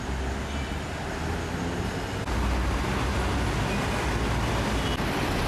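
Steady road traffic noise from passing cars and minibuses, getting louder about two seconds in.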